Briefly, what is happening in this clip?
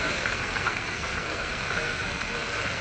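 Swimming pool water sloshing and lapping around a camera held at the surface: a steady splashy wash.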